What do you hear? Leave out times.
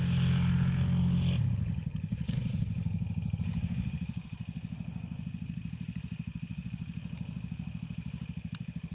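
Quad bike (ATV) engines.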